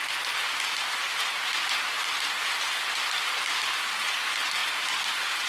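Model railway flat wagons (JNR Chiki 7000 type) rolling along the track: a steady rolling hiss with light, irregular clicks from the wheels a few times a second.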